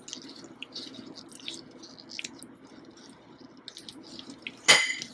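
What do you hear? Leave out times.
Scattered soft clicks and scrapes of utensils against a ceramic bowl, with the handling of sticky dough in disposable plastic gloves, as shredded chicken filling is spooned into a coxinha dough shell.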